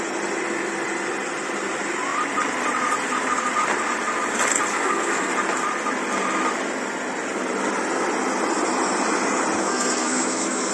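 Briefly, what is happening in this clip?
Xiaomi Mi Robot Vacuum-Mop Essential robot vacuum running on medium suction: a steady whir of its suction fan with its brushes sweeping a tiled floor.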